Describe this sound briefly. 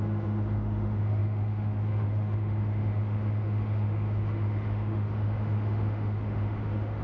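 Tractor engine running with a steady drone, heard from inside the cab.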